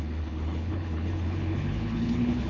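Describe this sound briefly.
Race car engine under way, heard from inside the cockpit, over road noise.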